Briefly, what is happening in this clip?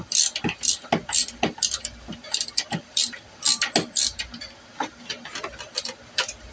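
Hand socket ratchet clicking in rapid runs of strokes as it backs out the last mounting bolt of a GY6 50cc scooter's ignition switch.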